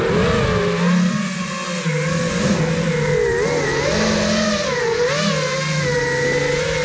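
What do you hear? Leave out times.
Propeller and motor whine of an iFlight Nazgul Evoque F5 five-inch FPV quadcopter in freestyle flight, its pitch rising and falling with the throttle.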